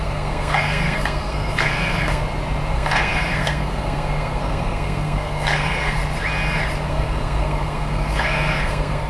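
BIQU Delta 3D printer's touchscreen beeping each time its Increase button is pressed on the extruder (E axis) move menu: about six short beeps at uneven intervals, over a low steady hum.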